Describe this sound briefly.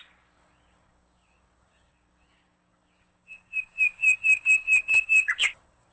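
A small bird calling in high whistled notes.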